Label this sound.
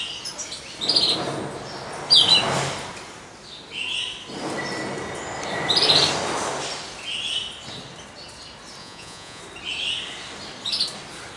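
goldfinch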